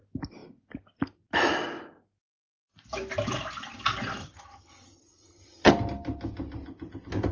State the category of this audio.
Sound effects > Human sounds and actions